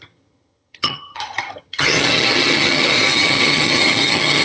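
A few plastic clicks as the lid is fitted onto a small electric food chopper. About two seconds in, the chopper's motor starts suddenly and runs loud and steady at full speed, with a high whine on top, blending frozen banana chunks into soft banana ice cream.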